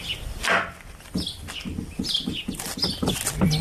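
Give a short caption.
Kitchen knife cutting a head of fresh early cabbage on a wooden cutting board. A few slower cuts and knocks come first.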